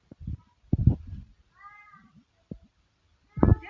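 A single short, high-pitched cry about halfway in, rising and then falling in pitch, with soft knocks and handling noises before it.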